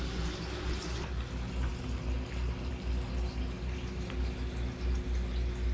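Basset hound gnawing and chewing a bone at close range: wet chewing and mouthing noises in a steady rhythm, over a faint steady hum.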